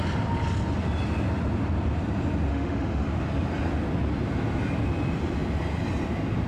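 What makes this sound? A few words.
freight train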